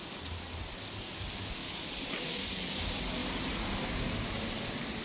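A car drives past close by on a wet road. Its noise swells about halfway through and then fades as it moves away.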